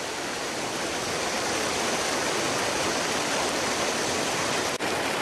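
Rushing white water of a river cascade or waterfall: a steady, loud wash of water noise, with a momentary dropout about four and a half seconds in.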